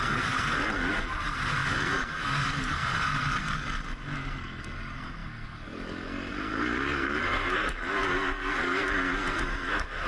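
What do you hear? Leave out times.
Yamaha YZ250F four-stroke single-cylinder motocross engine under hard riding, its revs climbing and dropping over and over as the rider accelerates, shifts and backs off around the dirt track, with some clatter from the bike over the ruts.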